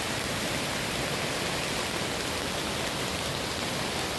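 A river in flood rushing through whitewater rapids over rocks: a steady, unbroken rush of water.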